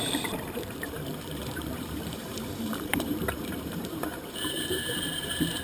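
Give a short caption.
Underwater scuba-dive ambience.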